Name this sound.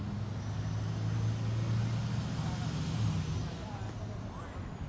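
vehicle engine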